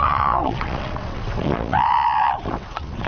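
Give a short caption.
Heavy wind rushing and rumbling over a body-worn action camera's microphone while a skier drops off a cliff and skis fast downhill.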